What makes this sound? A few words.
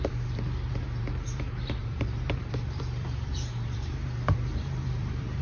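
knife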